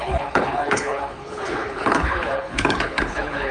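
Indoor play-area din: background children's and adults' voices chattering, with several sharp knocks and taps scattered through.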